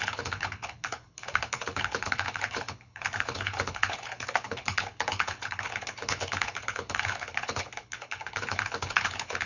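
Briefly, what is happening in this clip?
Fast, continuous touch-typing on an Apple Extended Keyboard II with salmon Alps SKCM switches and Apple Alps keycaps: a dense stream of keystrokes with a few brief pauses.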